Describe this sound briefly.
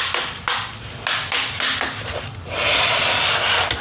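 Plastic bottom cover of an Alienware 17 R4 laptop being pried off the palm rest with a pry tool.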